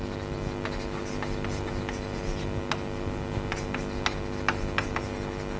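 Chalk writing on a chalkboard: faint scattered taps and short scratches as words are chalked out, over a steady low hum.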